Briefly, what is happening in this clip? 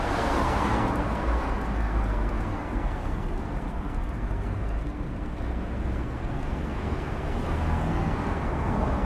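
Street traffic.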